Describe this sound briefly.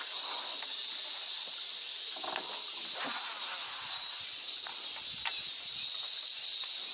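A dense insect chorus fills the air with a steady, high-pitched shrill drone that has a fine pulsing texture. A few faint knocks come through now and then.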